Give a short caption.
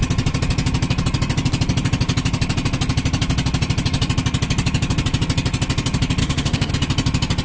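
Bangka outrigger boat engine running steadily under way, a loud, fast, even chugging of closely spaced beats.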